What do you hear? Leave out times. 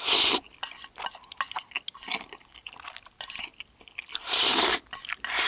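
Eating sounds: slurping cream-sauce spaghetti noodles and sipping sauce from a spoon.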